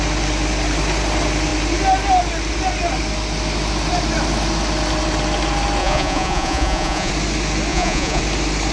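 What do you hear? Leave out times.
Concrete mixer truck running steadily as fresh concrete pours down its chute, with workers' voices underneath.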